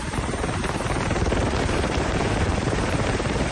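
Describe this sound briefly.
Helicopter running steadily, its rotor and engine heard from on board.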